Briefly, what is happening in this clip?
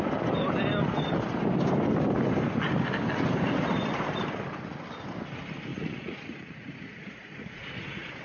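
Wind rushing over a microphone held outside the window of a moving jeep-style vehicle.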